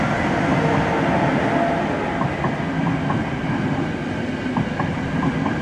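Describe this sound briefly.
A Dutch NS electric double-deck passenger train passes over a level crossing.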